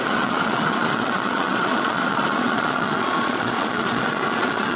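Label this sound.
coffee grinder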